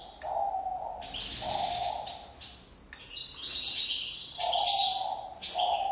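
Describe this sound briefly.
European goldfinches and other aviary finches twittering and singing in quick high phrases.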